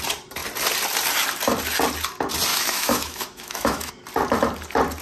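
Aluminium foil crinkling and crumpling as it is folded and pressed by hand into a parcel, in irregular bursts of crackles.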